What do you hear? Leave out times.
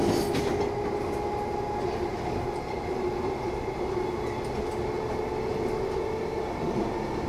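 London Underground 1972 Stock car (car 3262) running, heard from inside the carriage: a steady running noise with a whine that rises slowly in pitch, and wheel-on-rail clatter.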